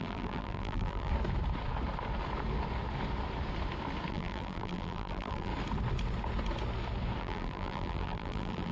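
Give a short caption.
Riding noise from a RadRover electric fat-tire bike on a sandy dirt trail: wind buffeting the microphone and tyre rumble over the ground, with a steady faint whine and occasional knocks from bumps.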